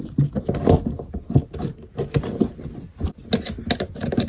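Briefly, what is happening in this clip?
Hands and a small metal pick working over the plastic parts of a disassembled cordless drill.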